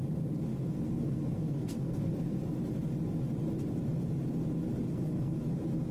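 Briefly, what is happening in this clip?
Steady engine and airflow noise inside the cabin of an airborne Boeing 777-300ER, its GE90-115B turbofans running at an even power.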